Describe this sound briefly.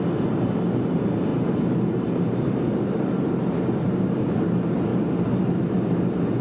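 Steady rushing cabin noise of a Boeing 747-400 descending to land, its four GE CF6-80C2 turbofan engines and the airflow over the fuselage heard from inside the cabin.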